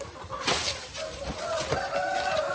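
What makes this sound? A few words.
rooster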